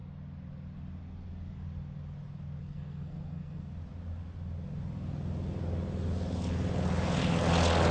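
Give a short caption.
Lisunov Li-2's twin ASh-62IR nine-cylinder radial engines at take-off power.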